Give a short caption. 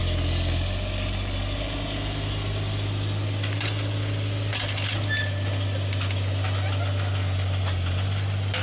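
Kubota mini excavator's diesel engine running steadily as the operator works the boom and lowers the bucket to the ground. A few short metallic knocks and clanks come at scattered moments.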